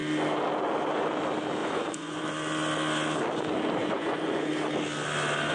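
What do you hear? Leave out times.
A 30 hp outboard motor drives a speedboat at speed, its engine note steady over rushing water.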